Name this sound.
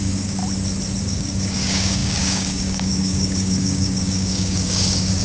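insects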